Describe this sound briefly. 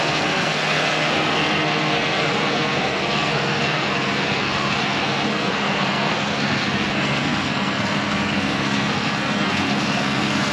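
Tractor engine running steadily under load as it pulls a John Deere round baler through windrowed hay, with the baler's pickup and chamber working.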